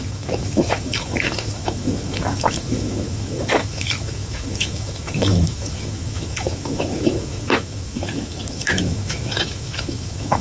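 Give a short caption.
Close-up chewing and smacking of a mouthful of spicy fish curry and rice.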